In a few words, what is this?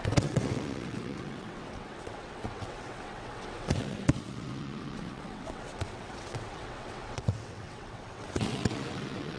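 body falls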